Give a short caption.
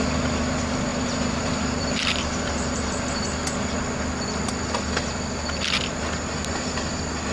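Steady high-pitched drone of insects.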